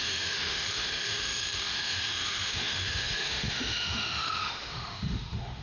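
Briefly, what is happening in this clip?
A power tool's electric motor running steadily at high speed, a steady whine over a hiss.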